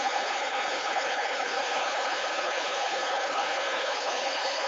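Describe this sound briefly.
A hose-nozzle blow dryer blowing steadily on a wet dachshund's coat: an even rush of air with a faint steady hum.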